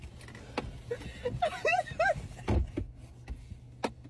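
Short bursts of a woman's giggling and several sharp knocks and thumps as people shift about inside a car, over a steady low hum.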